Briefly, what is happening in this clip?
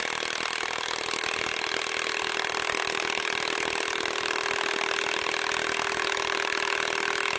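Porter-Cable 20-volt half-inch cordless impact wrench driving a long lag screw into a wooden beam.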